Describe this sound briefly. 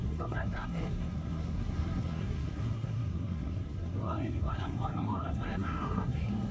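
Riding a bicycle through city traffic.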